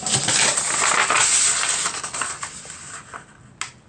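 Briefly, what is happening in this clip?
A sheet of printer paper rustling and crackling as it is folded and creased by hand.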